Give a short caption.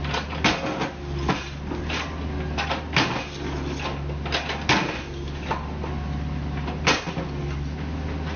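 CAT 304E CR mini excavator's diesel engine running steadily.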